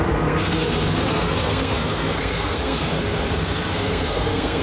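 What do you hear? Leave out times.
Gravity-feed spray gun hissing as it sprays paint in long passes, stopping briefly several times when the trigger is let go, over a steady low hum.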